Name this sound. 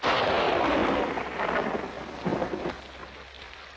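thunder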